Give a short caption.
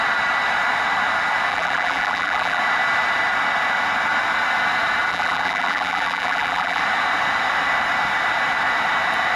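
An old hair dryer running steadily as a blower forcing air into a coal fire: a constant rush of air with a thin high whine from its motor.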